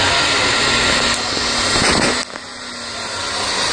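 Dual X carriage 3D printer running, its fans and stepper motors making a steady whirring hum as both print heads move out to start a duplicated print. The sound drops suddenly about two and a half seconds in, then slowly builds back.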